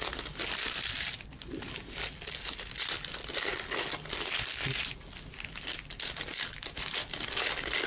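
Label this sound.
card pack wrapper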